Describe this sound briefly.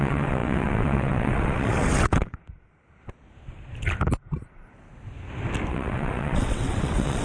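Rushing water of big, high-flow whitewater rapids, heard from a kayak as it runs through them.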